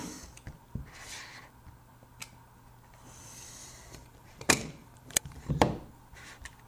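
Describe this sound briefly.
Craft knife blade drawn along the edge of an acrylic photoblock, trimming off the excess photograph in several short scraping strokes. Sharp clicks and knocks come in between.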